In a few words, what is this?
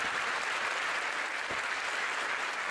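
applause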